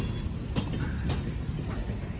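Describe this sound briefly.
Freight train moving on the rails: a steady low rumble with wheels clicking over rail joints, and a brief wheel squeal late on.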